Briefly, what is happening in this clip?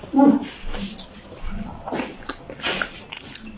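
A person chewing a bite of crunchy fried food close to the microphone.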